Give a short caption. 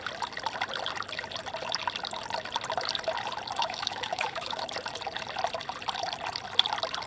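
Shallow stream flowing over stones, a steady trickling and babbling with many tiny splashes.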